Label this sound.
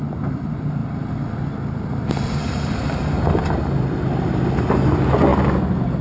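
jeep engine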